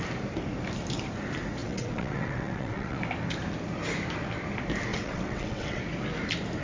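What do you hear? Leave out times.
Eating up close: chewing with scattered wet mouth clicks, and fingers squishing rice mixed with curry on a steel plate.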